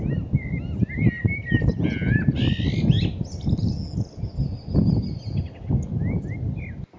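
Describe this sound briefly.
Small songbirds chirping and trilling in quick, overlapping calls over a low, uneven rumbling background noise.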